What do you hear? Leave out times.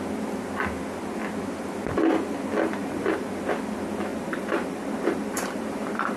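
Close-miked crunching of dry grey clay chunks in the mouth.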